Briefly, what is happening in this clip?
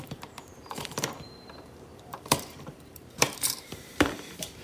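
A hand screwdriver working the brass terminal screw of an electrical receptacle wired with aluminum wire.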